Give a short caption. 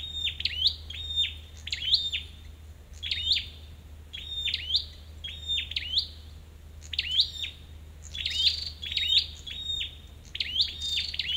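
A flowerpecker calling continuously: short, high, sharp chip notes repeated in quick clusters. A low steady hum runs underneath.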